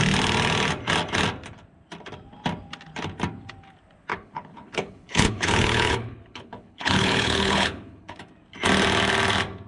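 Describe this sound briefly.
Cordless impact wrench hammering bolts down on a round filter cover on an excavator's steel deck.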